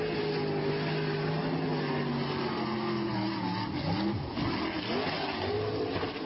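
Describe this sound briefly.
A racing boat's engine runs at high speed under a wash of spray noise.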